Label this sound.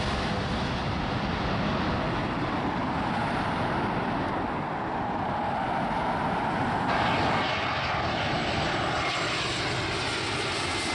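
jet airliner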